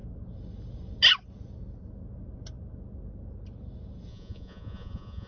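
A single short, sharp sneeze about a second in, over a steady low hum.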